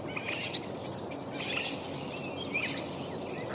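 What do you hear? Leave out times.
Many small birds chirping and twittering continuously, overlapping calls over a steady low background noise.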